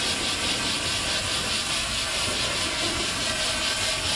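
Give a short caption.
Cog railway steam locomotive working hard as it pushes its coach uphill.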